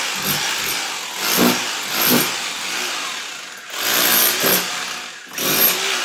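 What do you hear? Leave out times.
Handheld electric power tool working in stop-start bursts against the foot of a brick wall, hacking off the old plaster.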